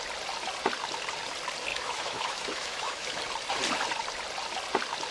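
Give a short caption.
Shallow rocky stream trickling and babbling steadily.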